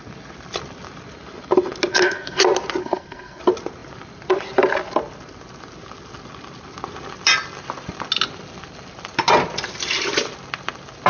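A metal spoon scraping and tapping a ground spice paste out of a plastic blender jar into a stainless steel pot of leaves: a string of separate sharp clicks and knocks, with a short scrape near the end.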